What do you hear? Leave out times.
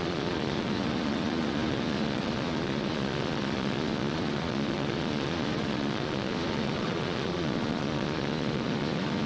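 Cessna 140's piston engine and propeller droning steadily in flight, an even hum with no change in pitch or level.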